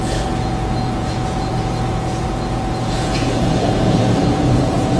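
Steady low rumble and hiss of outdoor background noise from a documentary film's soundtrack played over an auditorium's loudspeakers, with a faint constant hum underneath.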